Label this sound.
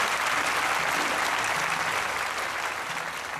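applause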